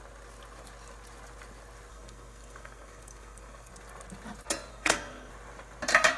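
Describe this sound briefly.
Thick fish curry bubbling in a stainless steel pot on the stove, a steady simmer with scattered small pops over a faint steady hum.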